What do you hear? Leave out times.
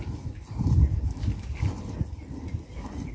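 Hand milking of a cow into a plastic bucket.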